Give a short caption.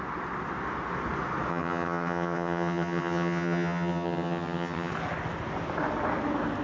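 Diesel engine of heavy earthmoving machinery working, its sound swelling and easing off several times as it takes load.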